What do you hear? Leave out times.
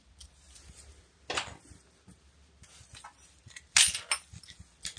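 Bicycle chain rattling and clinking as the old chain is pulled off through a SRAM Eagle GX 12-speed rear derailleur.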